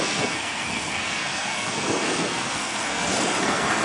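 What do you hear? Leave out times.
Boeing 737-800's CFM56-7B turbofan engines running as the jet taxis.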